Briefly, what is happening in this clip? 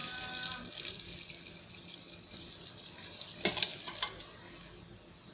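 Cold water poured from a pot into a plastic tub of dissolved soap, splashing and churning into the liquid.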